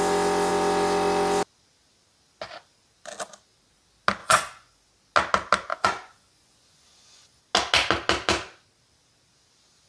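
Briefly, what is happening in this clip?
Abrasive blasting in a sandblasting cabinet.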